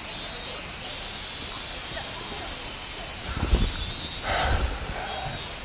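A person lets out a deep sigh of relief, breath puffing onto the microphone about three and a half seconds in and again briefly near the end. Under it runs a steady high-pitched hiss of insects.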